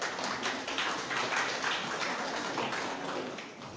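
Audience applauding: many hands clapping in a dense patter that fades away near the end.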